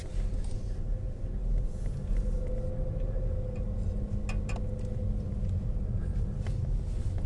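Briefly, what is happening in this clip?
Car driving slowly on a paved road, heard from inside the cabin: a steady low rumble of tyres and engine, with scattered light clicks.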